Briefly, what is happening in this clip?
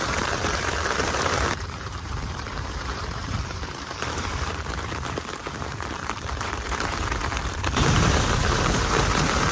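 Heavy rain falling on a wet street and puddles, a steady hiss.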